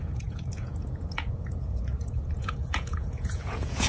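Rottweiler puppy eating raw meat from a bowl: wet chewing and squishing, with a few sharp clicks, over a low steady rumble.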